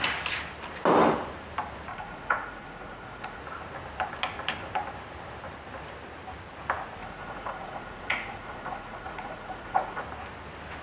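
Scattered small clicks and taps from hands working at the plastic base plate of a Bosch POF 1400 ACE plunge router, with one much louder knock about a second in.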